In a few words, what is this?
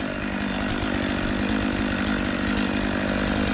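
chainsaw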